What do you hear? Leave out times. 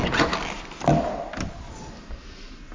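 Volkswagen Golf tailgate being opened with its pivoting VW-badge handle.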